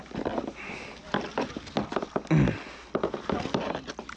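Short knocks and clatter of handling on a plastic kayak, with people talking indistinctly.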